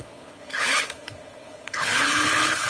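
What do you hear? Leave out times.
Cordless drill running as a rivet is drilled out of a die-cast truck model's plastic sleeper floor.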